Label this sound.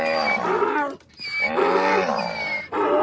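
animal calls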